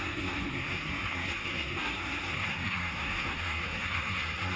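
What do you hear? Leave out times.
2011 Suzuki GSX-R's inline-four engine running at highway cruise, heard from the rider's seat.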